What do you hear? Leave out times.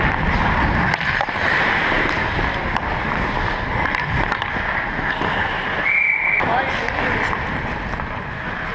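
Ice hockey heard from a skating player's camera: skate blades scraping and carving the ice, with sharp clicks of sticks and puck throughout.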